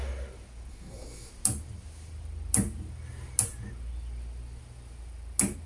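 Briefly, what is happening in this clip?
Program selector dial on a Haier HWF85BW1 front-loading washing machine clicking as it is turned from one wash program to the next: five sharp, separate clicks at uneven intervals.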